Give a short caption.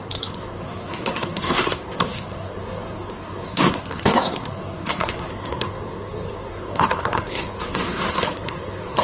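Old, partly rusty screws and small metal hardware clinking and rattling as a hand sifts through a pile of them and picks pieces out. Irregular clinks throughout.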